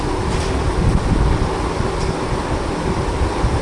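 Steady low rumbling hum of a room air conditioner, with a few faint brief sounds of movement.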